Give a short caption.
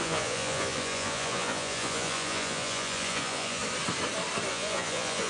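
Steady hiss of a Romney, Hythe and Dymchurch Railway 15-inch-gauge steam train, with faint scattered clicks.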